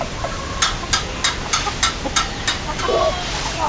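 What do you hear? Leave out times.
Chickens clucking quietly while foraging.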